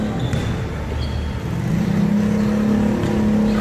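A motor vehicle engine running with a steady low hum that swells from about one and a half seconds in, while a basketball bounces once on the concrete court about half a second in and again near the end.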